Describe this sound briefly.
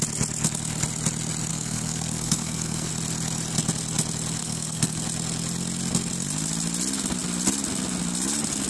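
Freshly rebuilt 1600cc air-cooled VW flat-four idling through a single stinger exhaust pipe.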